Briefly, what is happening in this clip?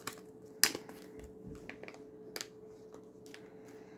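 Sporadic small clicks and taps of a padlock's parts and tools being handled during reassembly.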